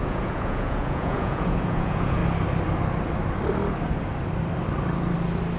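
Steady city road-traffic noise heard from a bicycle riding in traffic, with a low engine hum from a nearby vehicle joining about one and a half seconds in.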